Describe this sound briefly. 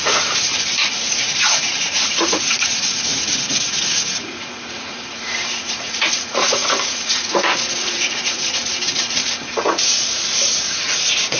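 A cloth rag rubbing oil into a rough wooden beam, in stretches of scrubbing with scattered knocks.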